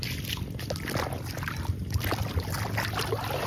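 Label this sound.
wading footsteps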